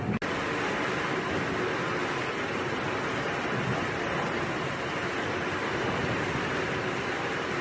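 Cassava processing machine running, with roots and pieces tumbling in its rotating wire-cage drum: a steady, even hiss and rumble that starts after a brief break about half a second in.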